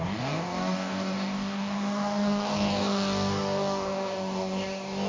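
A car doing a burnout: the engine revs up sharply and is held loud at high revs for about five seconds while the drive tyres spin and squeal on the pavement, then the revs drop just before the end.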